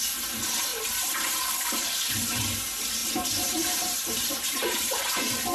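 Kitchen faucet running steadily, its stream splashing on and into a stainless steel pot that is being rinsed in the sink.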